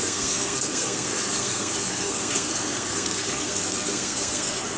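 Sliced onions sizzling in hot oil in a kadhai: a steady hiss with faint crackles, as they are fried until browned.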